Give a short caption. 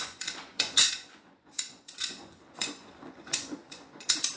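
Beko WTK104121W washing machine drum turning through a wash tumble, with irregular clacks and knocks as the laundry drops and strikes the drum.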